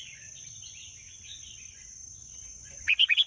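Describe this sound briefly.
Red-whiskered bulbul singing.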